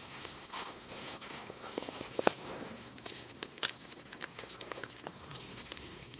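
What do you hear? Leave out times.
Five-week-old Great Pyrenees–chocolate Lab cross puppies snuffling, mouthing and scuffling on dirt right at the microphone: a run of irregular scratchy rustles and small clicks.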